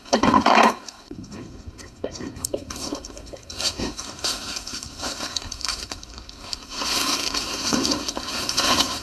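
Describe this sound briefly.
Footsteps crunching on gravel and dry leaves, with dry twigs rustling and crackling underfoot.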